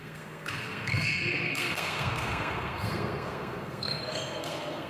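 Badminton play on a wooden sports-hall floor: shuttlecock hits and players' footfalls, with several short high squeaks of sports shoes on the floor, starting about half a second in.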